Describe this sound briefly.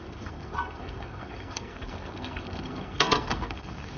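Large pots of food boiling over an open wood fire, a steady bubbling hiss with scattered small crackles.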